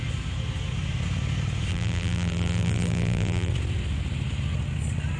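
Motorcycle engine running at road speed, a low rumble that rises and falls again about halfway through.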